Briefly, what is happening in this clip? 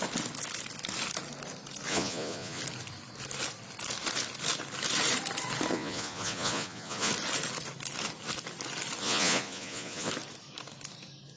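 Thin plastic bag crinkling and rustling as bamboo clams (razor clams) are shaken out of it, the shells clattering into a foam food box.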